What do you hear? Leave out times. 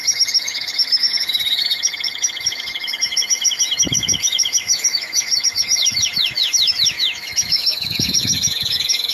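Many canaries singing at once: overlapping rolling trills and long held whistles that never stop. A few dull low thumps come through.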